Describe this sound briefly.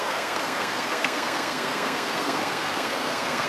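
Creek water flowing and rippling, a steady even rush that never breaks.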